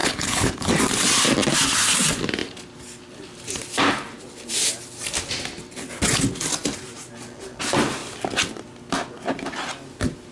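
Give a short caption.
Plastic wrapping crinkling and tearing in irregular bursts as a packaged photograph is unwrapped by hand.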